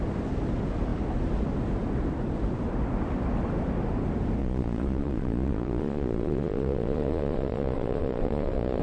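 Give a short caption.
A steady, deep rumbling noise, heaviest in the low end.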